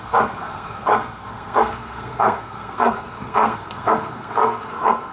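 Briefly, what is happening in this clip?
Bachmann 9F model steam locomotive's 'Wheeltappers' DCC sound decoder playing steam exhaust chuffs through a megabass speaker, over a steady hiss.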